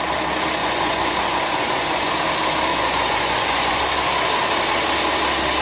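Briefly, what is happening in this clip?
JR West KiHa 40-series diesel railcars with their engines running steadily, a low pulsing throb under a steady hum.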